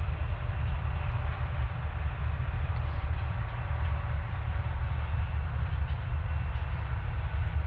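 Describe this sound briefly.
A freight train of hopper wagons rolling past, making a steady low rumble on the rails, with a few faint steady tones above it.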